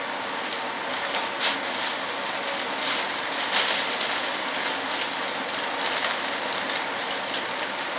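Plastic vacuum-bagging film crinkling and crackling in many small irregular pops as hands press and smooth it down over a resin layup. Under it runs a steady background hiss.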